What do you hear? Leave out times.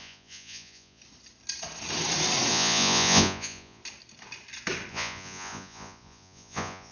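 Cardboard bike box being opened and the bicycle and its parts taken out and handled: scattered knocks and clatter.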